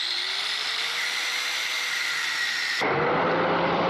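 Compact angle grinder running with a high motor whine, its pitch climbing as it comes up to speed. About three seconds in the sound changes abruptly, and near the end the pitch drops as the motor spins down.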